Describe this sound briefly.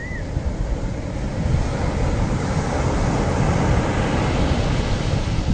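Seaside sound.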